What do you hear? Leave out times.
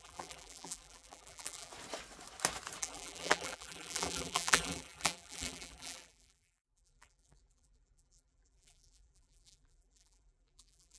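Old fabric lining being torn and pulled away from a wicker pram body: dense crackling and ripping with many sharp snaps.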